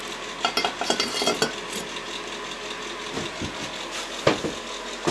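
A few light clicks and knocks over a steady background hiss: a quick cluster about a second in, then a few single knocks later on. This is the sound of handling, with hands or the camera touching things.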